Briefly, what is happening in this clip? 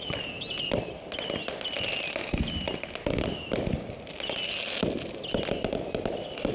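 Fireworks going off in a dense, continuous run of bangs, pops and crackles, with short high whistling tones repeating in between.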